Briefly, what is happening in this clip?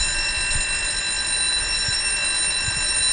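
Electric train at a station platform: a steady high electrical whine made of several pitches, over a low rumble.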